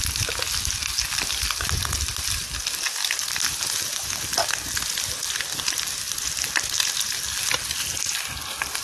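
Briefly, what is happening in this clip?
Bacon and eggs sizzling in a frying pan over a wood campfire, with scattered pops and crackles.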